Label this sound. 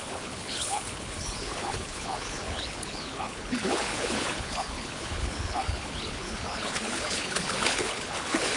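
water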